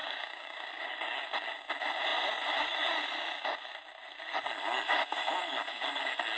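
AM static and hiss from the Tecsun 2P3 kit radio's small speaker as its medium-wave dial is tuned between stations, with a few sharp crackles. About halfway through, a distant station's voice starts faintly coming through the noise.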